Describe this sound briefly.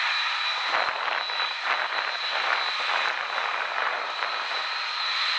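Boeing 767-300ER's twin jet engines at takeoff thrust during the takeoff roll.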